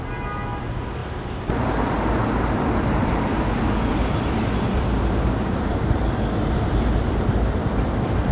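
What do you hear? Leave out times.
City street ambience.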